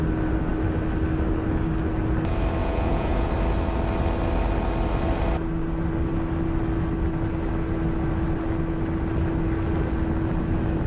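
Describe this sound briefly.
TVS Apache 160 2V single-cylinder engine held steady near top speed at about 126 km/h, a steady high engine note with wind rush.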